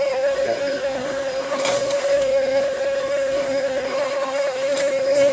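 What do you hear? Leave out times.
Dyson upright vacuum cleaner running steadily with a constant high motor whine, as it is pushed through a mess-test pile of debris on carpet. Several short crackling rattles.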